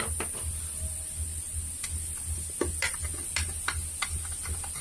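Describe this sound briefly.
Scattered light clicks and taps of a screwdriver and fingers on the screws and nuts of a ceiling fan's metal motor casing as the side nuts are loosened, over a steady low hum.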